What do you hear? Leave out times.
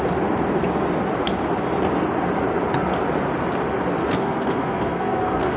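Steady rushing background noise, with frequent small wet clicks and smacks of chewing and fingers mixing rice and curry.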